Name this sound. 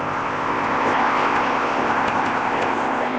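jet engine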